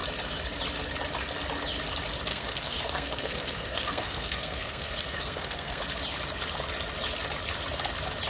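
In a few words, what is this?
tap water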